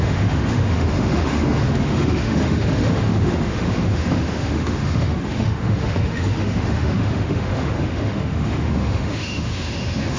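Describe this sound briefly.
Double-stack intermodal freight train's well cars rolling past close by: a steady, loud low rumble of steel wheels on rail.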